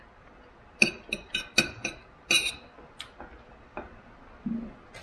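Knife and fork clinking and scraping against a dinner plate: a quick run of sharp clinks from about a second in, then a few scattered taps.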